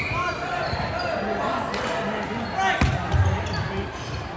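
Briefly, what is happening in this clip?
A volleyball being hit and bouncing on a hardwood gym floor: four sharp thuds, echoing in a large hall, over a steady babble of players' voices.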